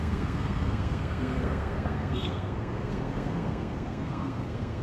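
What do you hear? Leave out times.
Street traffic of small motor scooters running past at close range.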